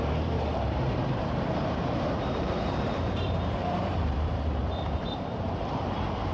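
Bajaj CT 125X's single-cylinder engine running steadily as the motorcycle rides at low speed through traffic, with road noise from the surrounding cars and trucks.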